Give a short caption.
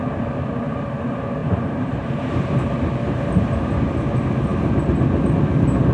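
EN57 electric multiple unit running at speed, heard from inside the carriage: a steady rumble of wheels on track with a steady whine.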